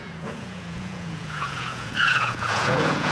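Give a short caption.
Historic rally cars passing at racing speed, one after the other.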